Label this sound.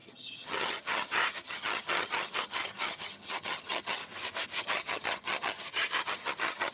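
scrub brush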